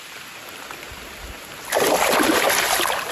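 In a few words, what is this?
fish splashing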